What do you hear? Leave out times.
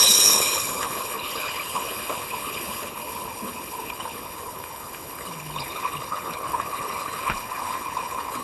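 Scuba diver's exhaled breath bubbling out of a regulator, heard underwater.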